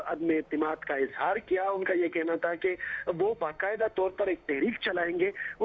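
A man speaking Urdu without a break, in a news report.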